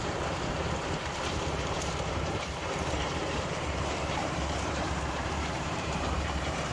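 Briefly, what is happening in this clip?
An engine-driven concrete mixer running steadily, with a strong low hum, while it mixes a batch of cement.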